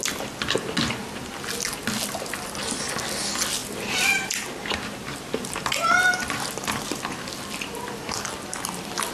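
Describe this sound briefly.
Close-up wet chewing and lip-smacking of rice and curry, with fingers squishing and scooping rice on the plate.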